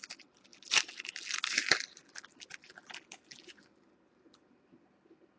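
Trading-card pack wrapper crinkling and crackling as it is torn open by hand, in two dense spells, then a run of light clicks and rustles as the cards are slid apart. The clicks die away about three and a half seconds in.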